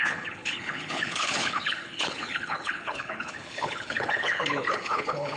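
Chickens clucking in short, scattered calls, with a single sharp click about two seconds in.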